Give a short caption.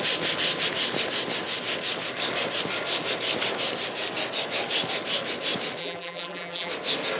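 Hand balloon pump inflating a foil balloon.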